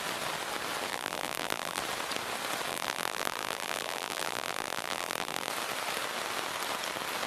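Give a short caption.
Heavy monsoon rain pouring onto a road and the trees around it, a dense, even hiss that holds steady throughout.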